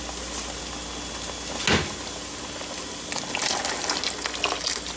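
Coconut milk poured from a glass measuring jug into a pot of simmering green pigeon peas, with light splashing and small clinks in the second half. A single sharp knock comes about two seconds in.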